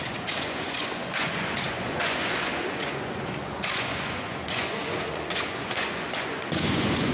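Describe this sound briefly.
M1903 Springfield drill rifles being tossed and caught by a drill team: a string of sharp slaps and clacks as the rifles smack into gloved hands.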